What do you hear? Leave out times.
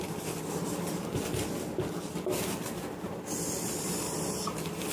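Marker pen writing on a whiteboard: faint strokes and small taps.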